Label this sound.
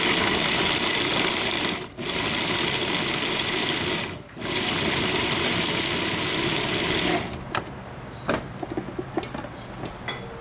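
food processor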